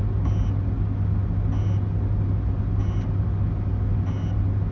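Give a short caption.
M3D 3D printer running a motion test: a steady low hum from its motors.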